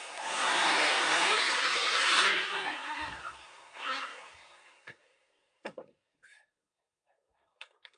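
Handheld electric blower running for about three and a half seconds, its motor pitch wavering up and down, then a short second blast about four seconds in, used to blow dust out of a sparking CRT television. Light clicks and knocks follow.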